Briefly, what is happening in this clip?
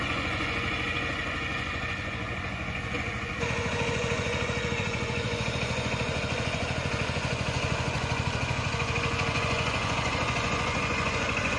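Two-wheel power tiller's single-cylinder diesel engine running steadily under load while tilling wet mud.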